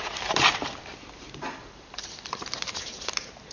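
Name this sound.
card pack wrapper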